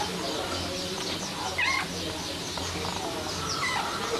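A domestic cat gives a short meow about two seconds in, with a weaker short call near the end. Faint bird chirps are in the background.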